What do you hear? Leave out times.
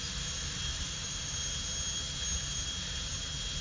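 High-speed air-turbine dental handpiece running with water spray, its bur grinding down the axial walls of a crown prep on a typodont tooth. A steady high-pitched whine over a spray hiss.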